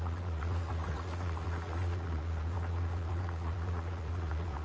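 Pasta water at a rolling boil in a large pan: dense bubbling and popping over a steady low hum.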